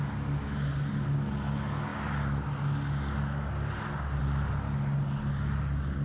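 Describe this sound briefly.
Boeing B-17 Flying Fortress's four Wright Cyclone radial engines running at takeoff power as the bomber rolls down the runway.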